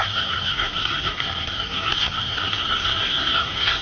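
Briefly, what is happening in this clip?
Night chorus of frogs and insects, a steady high trilling.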